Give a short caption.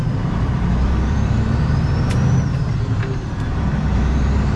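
Semi truck's diesel engine heard from inside the cab, pulling away and accelerating through the gears of its manual transmission.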